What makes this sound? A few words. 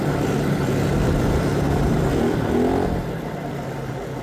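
ATV engine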